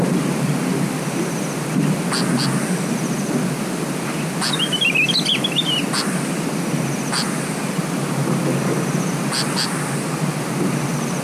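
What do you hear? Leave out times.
Bulbuls calling at a trap.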